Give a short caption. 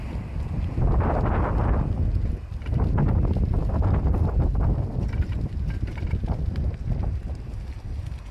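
Wind buffeting a phone's microphone while riding a bicycle: a heavy, uneven low rumble.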